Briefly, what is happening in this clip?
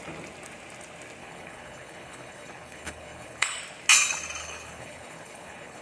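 Chicken soup boiling in a stainless-steel pot with a steady bubbling hiss, stirred with a metal ladle that scrapes and clinks against the pot.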